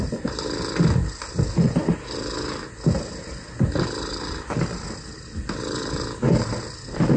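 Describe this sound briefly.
A person imitating a cat's purr.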